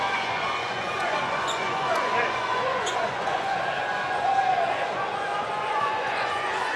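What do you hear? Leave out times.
Steady noise of a large arena crowd, many indistinct voices overlapping, with a few faint sharp ticks.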